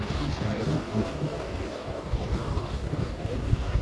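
Wind on the microphone and small waves washing on a pebble shore, with far-off voices of people in the water.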